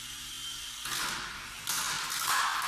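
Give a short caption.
Small electric motors and coaxial rotors of a Syma S107G toy RC helicopter spinning up and flying, with a steady high-pitched whine.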